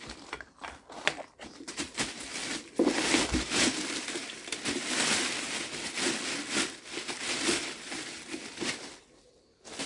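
Clear plastic packaging bag crinkling and rustling as a pressure washer is pulled out of it: a few light crackles at first, then a long stretch of dense crinkling, and one short final burst near the end.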